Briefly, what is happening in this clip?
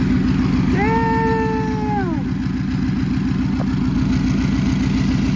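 A vehicle engine idling steadily. Over it come two drawn-out pitched tones that rise, hold and fall.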